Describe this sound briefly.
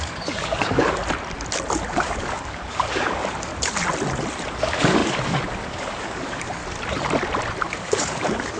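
Moving river water lapping and splashing against a kayak's hull as it drifts through a rippled, fast-flowing stretch of river, with many small irregular splashes.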